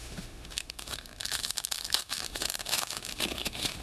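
A football trading-card pack's foil wrapper being torn open and crinkled: a dense, irregular crackling that starts about a second in.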